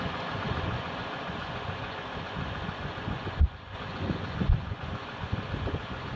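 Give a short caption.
John Deere 6140R tractor's diesel engine idling steadily, slowly growing fainter.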